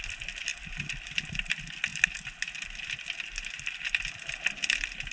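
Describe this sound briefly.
Underwater reef crackle heard through the submerged camera among kelp: a steady, dense crackling of countless small clicks.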